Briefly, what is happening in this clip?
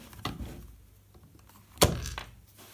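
Plastic case of an 18 V Ryobi NiCd battery pack being pried open with a screwdriver.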